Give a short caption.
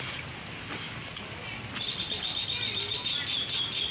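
A bird trilling.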